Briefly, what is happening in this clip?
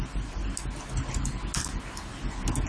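Typing on a computer keyboard.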